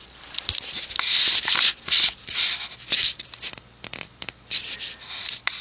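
Irregular scratchy rustling and scraping with scattered sharp clicks, the handling noise of a camera being moved and refocused close to its microphone. A faint steady low hum lies underneath.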